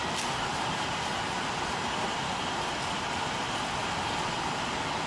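Steady rushing of a nearby river, an even unbroken wash of water noise, with a single faint click about half a second in.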